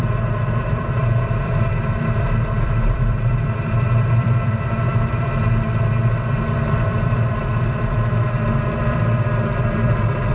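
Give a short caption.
Honda Pioneer 700-4 side-by-side's single-cylinder engine running steadily as it cruises along a gravel trail, heard from on board, its pitch drifting gently up and down with the throttle.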